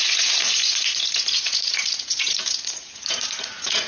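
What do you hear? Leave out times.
Whole spices, cumin seeds, cardamom, cloves, cinnamon and bay leaves, frying in hot oil in a pan.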